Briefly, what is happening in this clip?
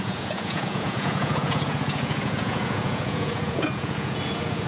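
Appam batter sizzling in a hot pan over a gas burner, under a steady low hum.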